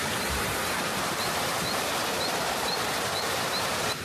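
Water of a rocky stream rushing over small cascades, an even rush of noise, with a faint high chirp repeating about twice a second. The water sound drops abruptly near the end.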